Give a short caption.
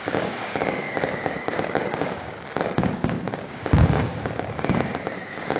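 Fireworks display: aerial shells bursting in an irregular, continuous barrage of bangs over a steady hiss of crackle.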